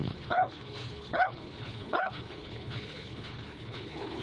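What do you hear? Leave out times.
Chinese Crested dog barking in short, sharp yaps, about a dozen of them in loose bouts, some coming in quick pairs.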